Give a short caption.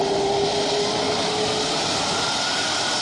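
The four turbofan engines of a KLM Boeing 747-400 spool up to takeoff power.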